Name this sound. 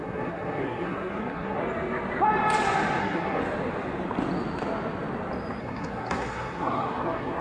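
sword fencing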